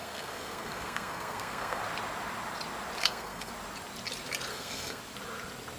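Room background noise with scattered light clicks and taps, one sharper click about three seconds in.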